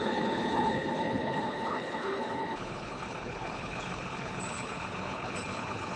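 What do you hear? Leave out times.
Fukui Railway F1000-series low-floor tram running past, its electric traction motors giving a steady tone and a whine that rises slowly in pitch as it gathers speed.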